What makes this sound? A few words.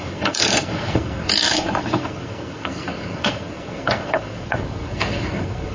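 ratchet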